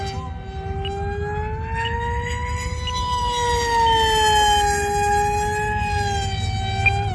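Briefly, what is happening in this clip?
Multiplex FunJet Ultra 2 model jet's electric motor and pusher propeller whining in flight, the pitch rising and falling as it swoops.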